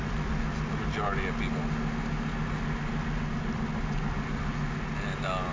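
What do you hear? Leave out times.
Steady low road and engine rumble inside a moving car's cabin, with a few short vocal sounds breaking in.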